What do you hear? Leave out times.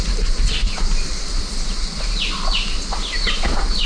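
Free-range chickens foraging.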